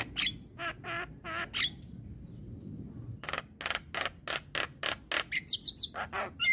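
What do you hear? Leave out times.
Javan myna calling.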